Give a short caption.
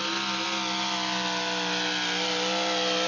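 Supercharged 4x4 pulling truck's engine at full throttle through a pull.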